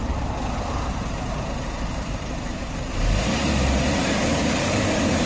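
Small diesel truck engine heard at the tailpipe, running steadily and then revved up about three seconds in, the exhaust growing louder and rushing.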